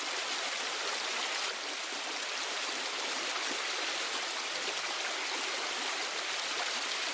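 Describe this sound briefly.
A stream running steadily: an even, unbroken rush of flowing water.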